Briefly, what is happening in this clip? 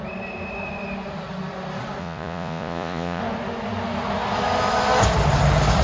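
Rally car on a gravel stage approaching at full throttle, its engine revving up and dropping back with each gear change.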